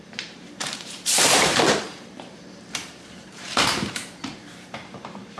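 Handling noise from a Nuna Mixx Next stroller frame being lifted and turned: scattered knocks and rattles, with a longer, louder scraping rustle about one and a half seconds in and another near four seconds.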